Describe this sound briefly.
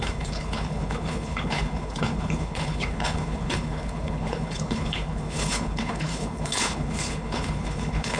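Close-miked eating of crispy roast suckling pig (lechon).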